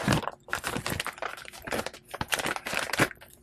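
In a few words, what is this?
plastic bag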